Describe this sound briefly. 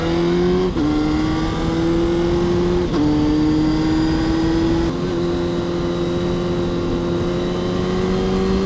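2003 Honda CB600F Hornet's inline-four, through a Mivv X-cone aftermarket exhaust, pulling hard under acceleration and shifting up through the gears several times, the note dropping at each shift and climbing again.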